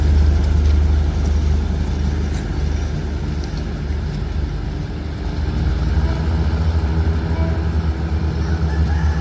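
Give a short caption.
Diesel railcar train's engines running steadily with a deep, low throb.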